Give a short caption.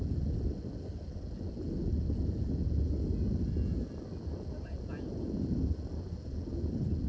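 Steady low rumble of a car's engine and tyres heard from inside the moving car's cabin, with faint voices at times.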